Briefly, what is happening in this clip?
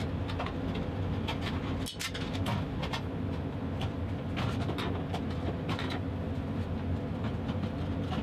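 Scattered sharp clicks and light rattles from an old fluorescent light fixture and its wiring being handled and taken apart overhead, over a steady low hum.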